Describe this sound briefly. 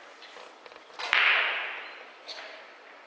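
Pool shot: a few sharp clicks of cue and balls.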